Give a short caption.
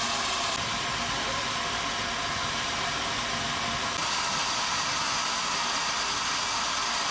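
Steam hissing steadily from a standing narrow-gauge steam locomotive, escaping around its cylinders and from beneath the frames. The hiss shifts abruptly in tone and strength a few times.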